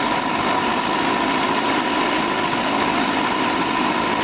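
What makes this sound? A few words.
milling machine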